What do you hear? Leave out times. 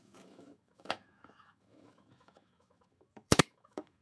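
A pneumatic brad nailer fires single sharp shots at irregular intervals, driving brads into a pine box.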